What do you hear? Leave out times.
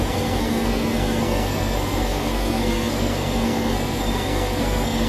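Diesel engine idling steadily: an unbroken low rumble with a constant hum.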